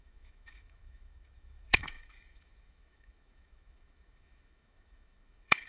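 Two shotgun shots about four seconds apart, each a sharp crack with a brief ring after it; the first is the louder.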